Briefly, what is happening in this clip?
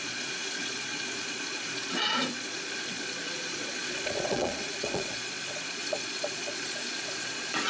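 Pots, pans and cooking utensils clattering and knocking in short, scattered bursts over a steady low hiss.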